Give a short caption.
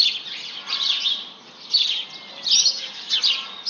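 Several songbirds singing together.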